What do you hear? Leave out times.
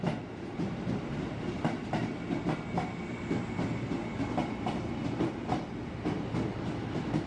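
JR 205-series electric commuter train pulling out along the platform, its cars rolling past with a continuous run of wheel clacks over the rail joints.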